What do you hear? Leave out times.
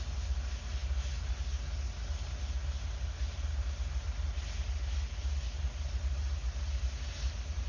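DOFF steam cleaner lance hissing as it sprays steam onto roof tiles to lift moss, over the steady low drone of the machinery running.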